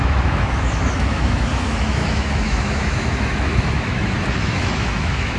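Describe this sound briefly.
Steady outdoor rumble of distant road traffic, with wind buffeting the microphone.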